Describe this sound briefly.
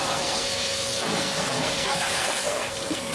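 Liquid being poured into a large aluminium cooking pot, trickling and splashing with a few short splashes, over a steady hiss and a faint continuous hum.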